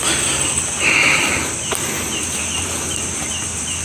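Crickets calling at night: a steady high-pitched trill with short, regular chirps several times a second. There is a brief rustle about a second in and a sharp click about two seconds in.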